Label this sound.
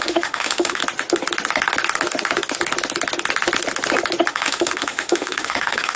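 clicking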